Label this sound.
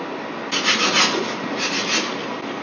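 rubbing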